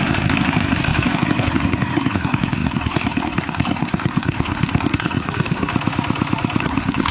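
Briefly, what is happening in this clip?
A Kubota walk-behind two-wheel tractor's single-cylinder diesel engine runs steadily with a rapid, even chugging while its steel cage wheels work a flooded paddy.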